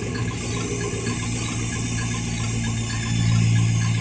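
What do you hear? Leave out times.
Huina 1593 RC excavator's electric motors and gearboxes whining as the boom, arm and bucket move, each whine rising as a motor starts and falling as it stops, over and over.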